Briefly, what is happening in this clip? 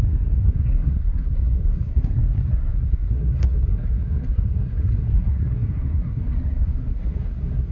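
Distant rocket launch rumble from a SpaceX Falcon 9, heard from about 13 miles away.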